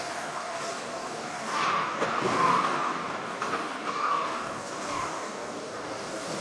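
Sodi Kart STX electric karts racing, a steady electric motor whine over tyre and track noise, with tyres squealing through the corners from about one and a half to five seconds in.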